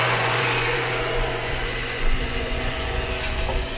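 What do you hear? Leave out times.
Kubota MX5800 compact tractor's diesel engine running steadily, its sound swelling and easing as the grapple loader is worked, with a few sharp clicks.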